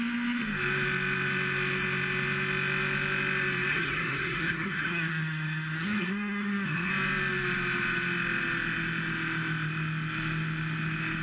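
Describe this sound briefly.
Motorcycle engine running steadily under way, its pitch climbing slowly.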